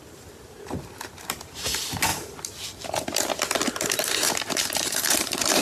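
Plastic wrapper of a Donruss Optic football cello pack crinkling in gloved hands as it is picked up and torn open. The crackling starts about half a second in and grows dense and sharp from about two and a half seconds in.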